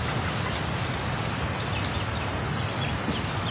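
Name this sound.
chicken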